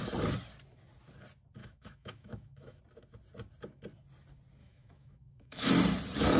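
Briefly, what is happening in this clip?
Cordless drill boring a hole through a plastic kayak hull.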